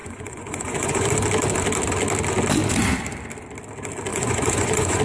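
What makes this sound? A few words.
gas engine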